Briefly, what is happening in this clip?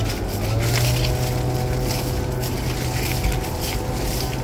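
Footsteps crunching through dry fallen leaves and grass on a dirt path, in irregular crackly steps over a steady low rumble.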